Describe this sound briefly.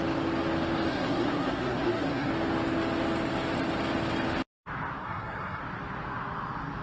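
Claas Jaguar 860 forage harvester and a New Holland T7 tractor running steadily under load while chopping maize into a trailer.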